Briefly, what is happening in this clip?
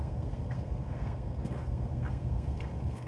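Low steady background noise with faint scattered clicks.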